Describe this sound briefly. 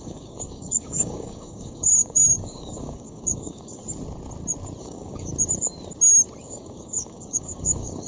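A flock of red-browed finches calling with many short, high-pitched notes over a soft patter of pecking and shuffling in seed husks.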